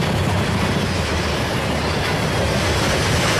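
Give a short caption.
Norfolk Southern freight train of steel open-top hopper cars rolling past close by: a steady noise of steel wheels running on the rails that holds level throughout.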